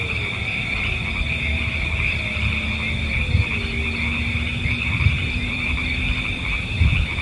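A chorus of frogs calling steadily, a dense high trilling that does not let up, with a faint falling tone about half a second in.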